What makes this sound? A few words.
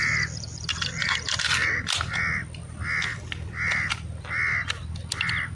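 crow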